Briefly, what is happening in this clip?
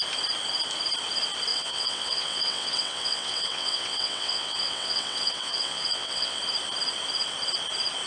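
Night insect chorus of crickets: one trills on a steady high tone while another chirps in a fast, even pulse above it.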